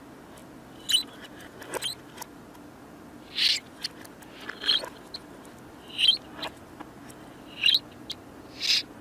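Pet budgerigar chirping: short, high single chirps at irregular intervals, about one a second.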